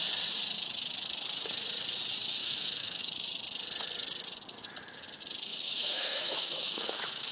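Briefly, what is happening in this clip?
Western diamondback rattlesnake rattling its tail in warning.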